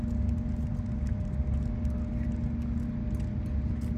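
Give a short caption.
Leash clips and harness hardware jingling in scattered light clicks as two leashed dogs walk, over a steady low hum.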